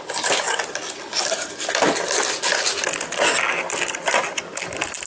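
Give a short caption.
Cardboard toy box with a clear plastic window being handled and turned over: irregular crinkling and rubbing of the packaging, with sharp taps and knocks.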